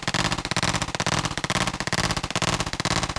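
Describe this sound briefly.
Two full-auto AK pistols in 7.62×39, mounted side by side and fired together, in one long sustained burst at a fast rate of fire.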